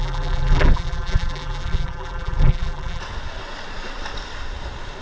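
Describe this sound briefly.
Surf washing over shoreline rocks, with wind rumbling on the microphone. A few sharp knocks from the handheld camera being handled.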